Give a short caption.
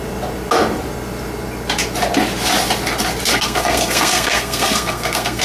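Kitchen containers and utensils handled while measuring out baking ingredients.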